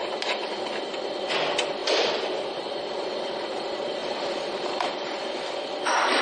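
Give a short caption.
Scattered sharp metal clicks and knocks of a cylindrical sensor and its bracket being handled and fitted on a bottle filling machine, over a steady hum.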